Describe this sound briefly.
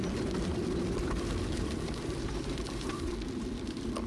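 Steady running noise and hum of a small vehicle being ridden along a paved path.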